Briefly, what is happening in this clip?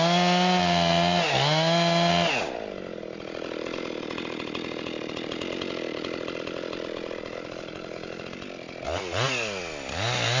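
Gas chainsaw engine repeatedly revving up to full speed, holding, and dropping back, again and again.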